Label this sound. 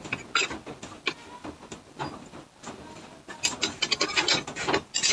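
hand tool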